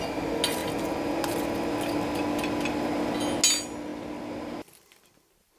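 Coal forge's electric air blower running with a steady hum and rush of air through the fire, with a few metallic clinks of the bar and tongs in the coals; it cuts off suddenly about four and a half seconds in.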